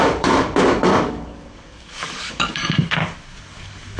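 Rapid hammer blows on the sheet metal of a 1979 Ford F250's dented front passenger-side panel, knocking the dent out: about three sharp strikes a second that stop about a second in. Near the three-second mark come a couple of light metallic clinks with a brief ring.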